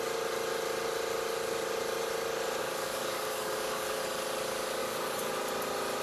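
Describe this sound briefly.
Air spray gun hissing as it sprays finish onto wood.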